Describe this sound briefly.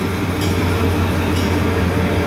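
Diesel-electric locomotive and passenger coaches of Egyptian National Railways passing close by.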